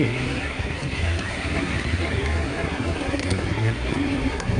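Outdoor urban ambience: a steady low rumble of road traffic, rising and falling slightly in level.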